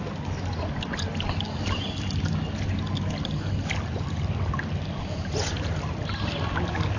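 River water lapping and swirling close to the microphone, a steady low wash with a few faint ticks.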